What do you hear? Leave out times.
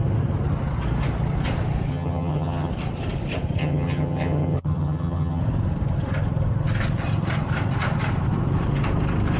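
Motorbike ride through street traffic: a steady low engine and road rumble.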